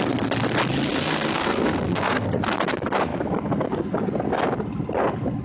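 Heavy wind buffeting the microphone on a moving motorcycle, with the motorcycle's engine running underneath.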